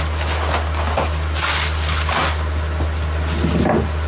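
Brief rustles and handling noises from plastic-wrapped chocolate packs being moved about and put into a cardboard box, with a louder burst of handling near the end, over a steady low hum.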